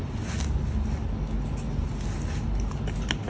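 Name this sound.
monkey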